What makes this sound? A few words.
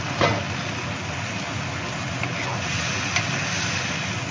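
wok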